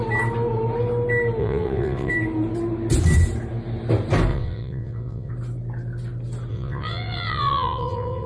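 Domestic cat giving a long, drawn-out meow that slowly falls in pitch over about three seconds, then, after two loud knocks about a second apart, a second meow near the end that drops and then holds steady.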